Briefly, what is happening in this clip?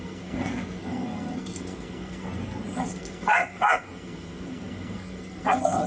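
Puppies play-fighting with a larger dog.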